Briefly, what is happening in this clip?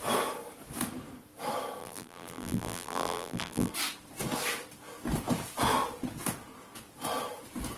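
A man breathing hard through exercise reps.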